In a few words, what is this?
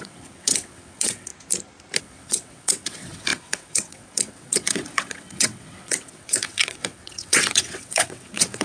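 slime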